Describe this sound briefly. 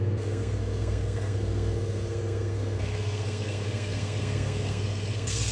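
Kitchen cooking sounds over a steady low hum.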